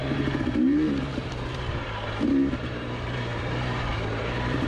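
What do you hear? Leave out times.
GasGas EC300 single-cylinder two-stroke dirt bike engine under way at low speed, the revs rising and falling again and again with the throttle.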